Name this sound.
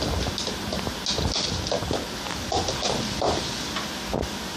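dog claws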